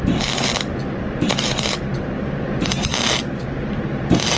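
Electric arc welder crackling in four short bursts about a second and a half apart, over a steady low hum: quick stop-start welds being laid on a broken steel rake.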